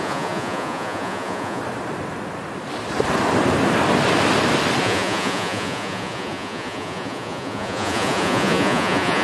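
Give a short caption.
Small ocean waves breaking on a sandy beach and washing up the shore, a rushing surf noise that swells and ebbs, with four louder surges as waves break.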